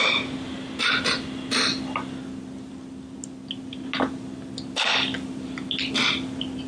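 Eating banana pudding: a metal spoon scraping and scooping in a glass baking dish, and mouth sounds of taking and chewing a spoonful. These come as about six short scrapes and smacks spread a second or so apart, over a faint steady hum.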